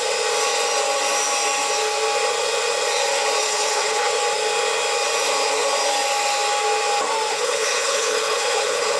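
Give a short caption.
Table saw running steadily with a constant motor whine as the spinning blade makes several short cuts through a thin hardwood cutting board, trimming its corners at angles; the whine wavers briefly a few times as the blade takes each cut.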